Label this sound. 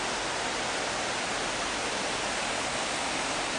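stream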